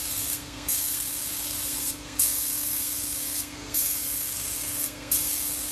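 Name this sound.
spray gun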